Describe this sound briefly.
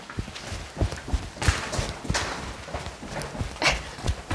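Footsteps and scuffing on a hard, gritty floor inside an abandoned building.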